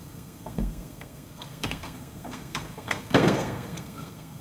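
Tools and materials being handled up on a ladder at a shingled roof edge: scattered clicks and light knocks, a low thump about half a second in, and a short louder scraping rustle about three seconds in.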